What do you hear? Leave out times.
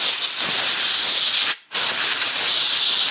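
Compressed-air blow gun blasting air to clean dirt off a lawn mower carburetor: a loud, steady hiss in three blasts, the first one short.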